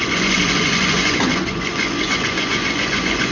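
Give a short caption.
Sewing machine stitching a pocket flap in place through jacket fabric. It runs in stretches.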